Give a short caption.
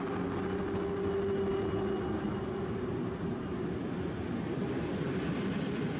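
PKP EP07 electric locomotive pulling an Intercity passenger train away from a standstill. It starts as a low steady hum.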